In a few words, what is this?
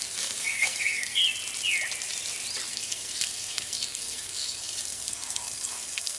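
ambient noise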